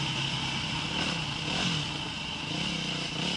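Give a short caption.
Yamaha YZ250F dirt bike's 250 cc single-cylinder four-stroke engine, heard from the bike, revving up and down with the throttle while riding a rough, rocky trail. Frequent knocks and clatter from the bike running over rocks.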